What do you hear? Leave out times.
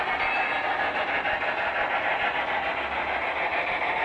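Large-scale model train running over hand-spiked track and through a newly built turnout.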